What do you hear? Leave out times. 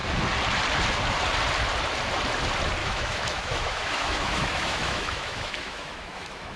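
Wind buffeting the microphone over the rush of breaking, churning sea around a sailing yacht in a 20-knot wind and confused swell.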